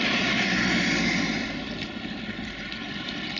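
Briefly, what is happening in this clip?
Diesel engine drone of a CFR 060-DA (LDE2100) diesel-electric locomotive, a Sulzer 12LDA28 V12, working a freight train in at low speed.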